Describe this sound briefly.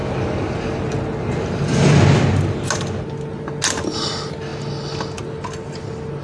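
Metal parts of a Toyota Hilux D4D diesel's EGR valve assembly clinking and knocking as it is worked loose by hand and lifted off the intake.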